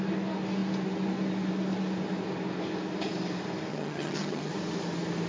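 Scania K280UB city bus heard from the passenger cabin: a steady drone from its engine and driveline, dropping slightly in pitch about halfway through. Two short clicks come near the end.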